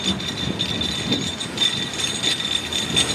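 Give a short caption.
Covered hopper cars of a freight train rolling past, the steady running noise of steel wheels on the rails.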